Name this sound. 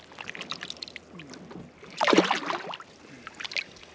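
water splash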